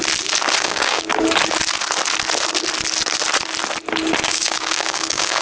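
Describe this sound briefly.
Crinkly plastic snack wrappers crackling and tearing as individually packed croissants are torn open and pulled out, one packet after another.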